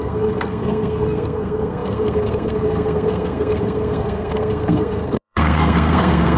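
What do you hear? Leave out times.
Willys jeep engine running under way, heard from inside its cab.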